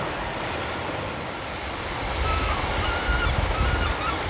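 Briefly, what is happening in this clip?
Small waves breaking and washing up on a sandy beach in a steady surf hiss.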